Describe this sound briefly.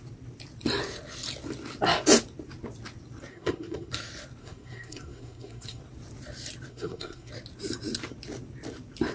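Mouth-close eating of pani puri: crisp hollow puris cracked open and bitten, crunching and chewing, with sharp crunches at irregular moments.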